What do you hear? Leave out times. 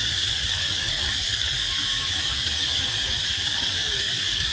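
Steady, unbroken drone of an insect chorus, high-pitched and constant in level, with faint scattered chirps beneath it.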